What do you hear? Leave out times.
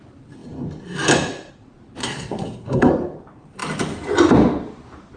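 Antique cast-iron charcoal box iron being handled: its latch and hinged lid worked open and shut in a run of about five metal clunks and scrapes.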